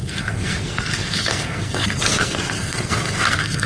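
Poster board being folded and creased by hand: soft, scattered rustles and crackles of the stiff card.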